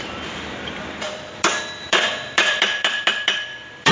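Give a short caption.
A hammer tapping on steel parts of a tractor's final drive, most likely seating a ball bearing onto the gear shaft.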